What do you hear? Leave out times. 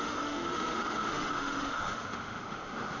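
Jawa 250/353 single-cylinder two-stroke engine running, heard from the rider's helmet.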